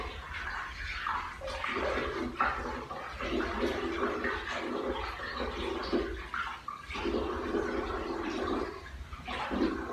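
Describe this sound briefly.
Water splashing and sloshing as a small soapy dog is rinsed by hand, in uneven bursts with short breaks.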